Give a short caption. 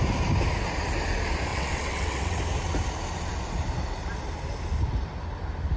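GWR Networker Turbo diesel multiple unit passing close by, its diesel engines running and its wheels rumbling steadily on the rails.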